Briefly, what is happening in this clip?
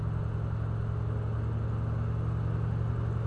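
Airboat's engine and caged air propeller running with a steady, loud drone.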